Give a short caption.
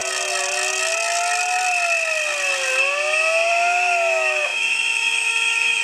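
Protesters' noisemakers.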